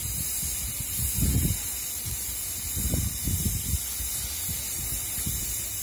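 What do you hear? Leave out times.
TechnoAlpin V2 lance snowgun making snow: a steady high hiss of water and air jetting from the nozzles at the top of the lance, with irregular low rumbles coming and going.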